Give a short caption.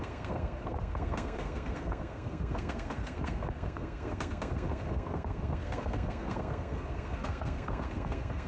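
A heritage passenger train's coaches running along the track, heard from an open carriage window: a steady low rumble of wheels on rail with scattered clicks.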